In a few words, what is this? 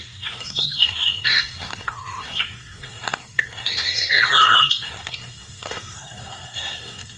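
drongo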